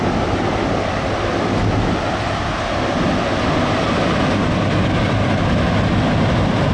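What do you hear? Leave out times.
Ocean surf breaking and washing in a steady roar of noise, with wind rumbling on the microphone.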